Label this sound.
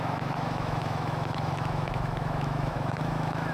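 engine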